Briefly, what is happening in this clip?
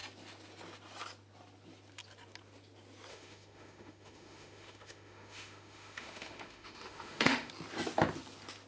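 Socks being pulled by hand out of a vacuum cleaner's opening: soft cloth rustling and scattered light clicks of handling.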